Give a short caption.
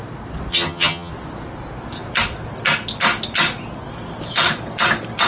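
Hammer striking an Allen key in the damper-rod bolt at the bottom of a Suzuki DR650 fork leg: about a dozen sharp metallic taps in short groups, shocking the bolt loose.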